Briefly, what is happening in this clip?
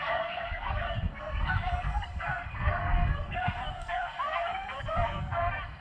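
A pack of beagles baying as they run a rabbit's trail: many short calls overlapping one another without a break.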